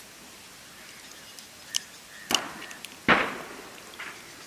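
Eggs being cracked open with a knife over a steel mixing bowl: a few sharp taps and cracks, the loudest a little over three seconds in.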